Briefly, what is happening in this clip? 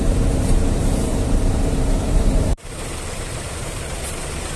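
Coach's diesel engine running with a steady low rumble, heard from inside the passenger cabin.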